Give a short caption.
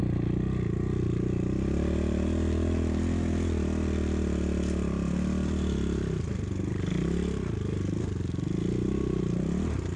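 250 cc enduro motorcycle engine running in first gear through snow, its revs rising and falling with the throttle.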